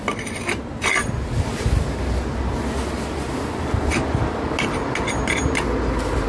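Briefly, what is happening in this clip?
Hammer and chisel tapping at brick joints, raking out soft, crumbling mortar.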